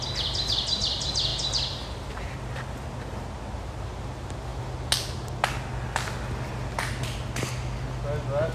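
A songbird singing a fast trill of high, quickly repeated notes for about two seconds. Later come several sharp cracks about half a second apart, from footsteps snapping twigs on a dirt forest trail.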